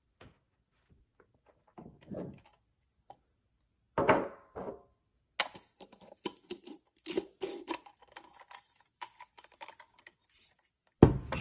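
Comandante C40 hand coffee grinder being handled: knocks, then a run of small clicks and scraping as the glass catch jar is screwed onto the threads of the wooden body, and near the end a heavy thunk with clinks as the grinder is set down on the counter.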